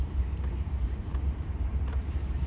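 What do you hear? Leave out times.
Car engine idling, heard from inside the cabin as a steady low rumble, with a few faint clicks.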